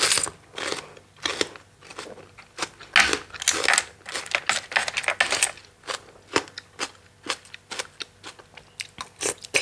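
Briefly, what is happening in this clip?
A person chewing and crunching food close to the microphone: a som tam meal of blood cockles with crisp raw vegetables.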